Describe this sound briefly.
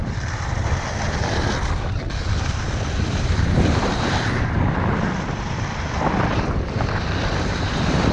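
Wind buffeting an action-camera microphone on a downhill ski-bike run, mixed with the skis scraping and hissing over icy, hard-packed snow. The noise is loud throughout and comes in irregular surges.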